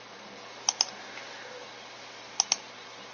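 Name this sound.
computer mouse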